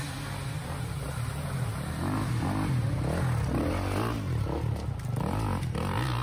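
Enduro motorcycle engine revving hard as a bike rides through a special test, its pitch repeatedly rising and dropping with throttle and gear changes, loudest around the middle.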